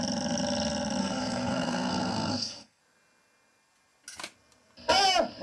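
A dog's steady, loud growl lasting about three seconds that cuts off suddenly, then after a pause a short yip and a loud bark near the end.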